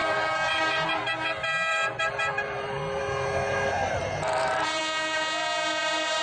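Several air horns blowing together in long overlapping blasts from a crowd of fans, with cheering and shouting mixed in.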